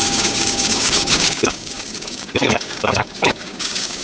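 Paper towel rubbing a stain off a motorcycle's steel exhaust pipe for the first second and a half, then two short grunts a little over half a second apart.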